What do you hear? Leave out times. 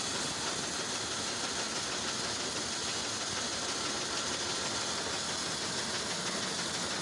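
Electric maize seed cleaner running steadily, its sieve screens shaking and maize kernels rattling over the perforated screens and down the chute.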